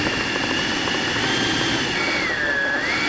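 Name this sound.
ducted fan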